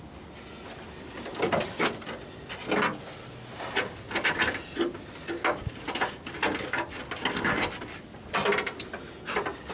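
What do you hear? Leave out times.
Irregular clicks, knocks and light metal rattles of hands working in a truck's engine bay at the battery and charger, with no engine running or cranking.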